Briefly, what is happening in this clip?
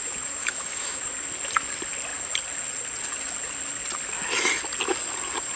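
A person eating boiled snails and crabs by hand: close, wet chewing and slurping mouth sounds with many sharp clicks of shells, and a few louder mouth noises.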